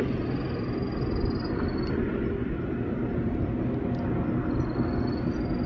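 Outdoor coastal ambience: a steady low rumble, with faint high-pitched trills repeating several times.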